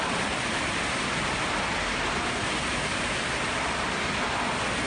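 Rowing machine's air-resistance flywheel whooshing steadily as it is pulled hard, stroke after stroke.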